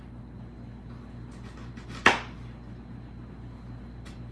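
Kitchen knife slicing red onion on a plastic cutting board: one sharp knock of the blade on the board a little past halfway, with a few faint ticks near the end.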